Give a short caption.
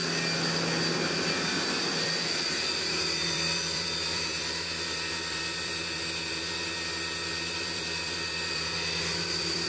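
Haas VF-2 vertical machining center spindle running at steady commanded speeds, with a high whine.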